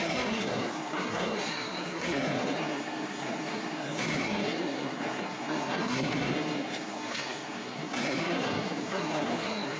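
CNC hydraulic forging hammer striking glowing hot steel scissor blanks on the die, one heavy blow about every two seconds, each with a short metallic ring, over a steady noise between blows.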